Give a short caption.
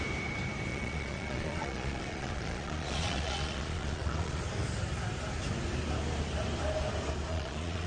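Steady city traffic rumble from surrounding streets, with voices in the background.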